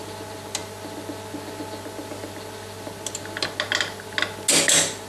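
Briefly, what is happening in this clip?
Philips AG4116 record player's automatic tonearm mechanism cycling to stop: a series of mechanical clicks and clunks as the arm is lifted off the record and returned to its rest.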